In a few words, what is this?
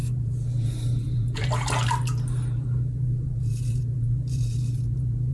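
safety razor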